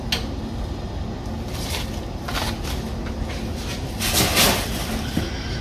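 A few short rustles and knocks of handling right next to the microphone, the loudest and longest about four seconds in, over a steady low hum.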